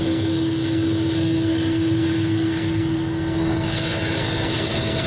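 Tractor engine running steadily while pulling an orchard air-blast sprayer, a constant drone over a low rumble and a hiss, heard from inside the tractor cab. The hiss grows louder about three and a half seconds in.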